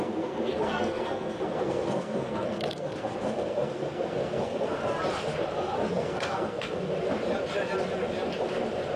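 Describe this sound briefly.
Bombardier Innovia Metro Mark I people-mover car running along an elevated guideway, heard from inside the car as steady rolling and running noise.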